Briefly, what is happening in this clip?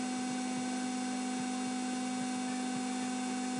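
SC Techno CS83 Asahi-type tubular-bowl high-speed centrifuge running at full speed, about 15,100 rpm, a loud steady drone that holds one constant pitch.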